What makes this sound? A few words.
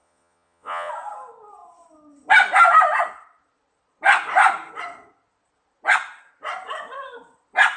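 dog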